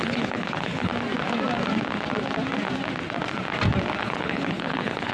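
Rain pattering hard, a dense spatter of close drops ticking throughout, with a single low thump about three and a half seconds in.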